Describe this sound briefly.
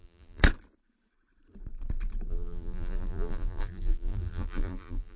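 Underwater sound of a band-powered speargun hunt: a low water rumble.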